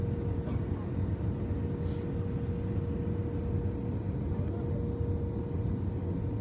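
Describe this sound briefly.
Steady cabin noise inside an Airbus A320 on approach to land: a deep, unchanging rumble of the engines and airflow with a steady hum running through it.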